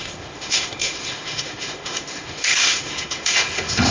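Tender amaranth stems and leaves being snapped off by hand and rustling: a handful of faint, crisp snaps at irregular intervals.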